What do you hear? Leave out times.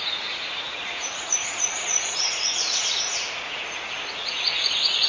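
Birds chirping over a soft steady hiss.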